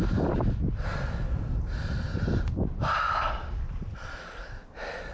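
A hiker breathing hard, a heavy breath about every second, with wind rumbling on the microphone.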